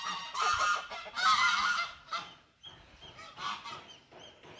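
Domestic geese honking: a run of loud, harsh honks over the first two seconds or so, then quieter calls mixed with faint high chirps.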